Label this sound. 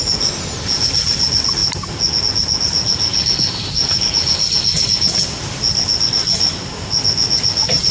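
insect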